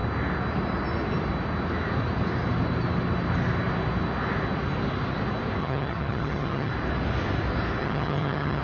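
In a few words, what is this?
diesel locomotive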